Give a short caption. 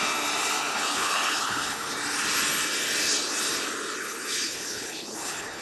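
Small gas turbine engine of a radio-controlled scale CH-53 helicopter running with a steady high whine and rush, together with its rotor noise, as the model flies past.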